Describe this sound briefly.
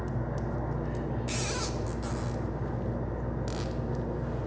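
Nylon zip ties being pulled tight by hand, each giving a short ratcheting zip.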